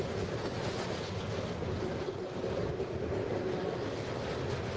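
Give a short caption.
CSX freight train's container well cars rolling past close by: a loud, steady rumble of steel wheels on rail.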